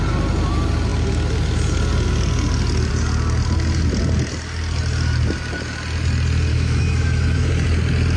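Tractor diesel engine running steadily, a low even chug. Its level dips for about a second and a half around the middle, then picks up again.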